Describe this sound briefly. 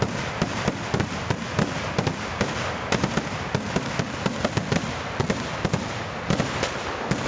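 A Kerala temple-festival fireworks display (vedikkettu).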